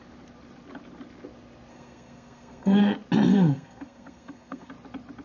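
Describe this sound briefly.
Capresso CoffeeTEAM TS drip coffee maker brewing: faint, irregular crackling and ticking of hot water sputtering and dripping through the brewer over a low steady hum.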